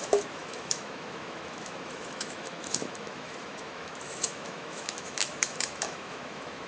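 Stiff plastic OHP sheet crackling and clicking as it is folded over a board's edge and pressed down by hand. A scattering of sharp, short clicks, the loudest near the start and a cluster around two-thirds of the way through, sits over a steady low hiss.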